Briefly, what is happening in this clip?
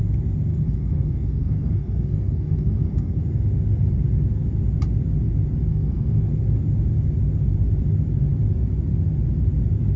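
Steady low rumble of engine and airflow noise inside a jet airliner's passenger cabin as it descends on approach to landing, with a faint steady tone above it.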